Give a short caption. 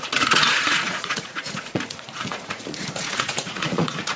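A litter of puppies playing.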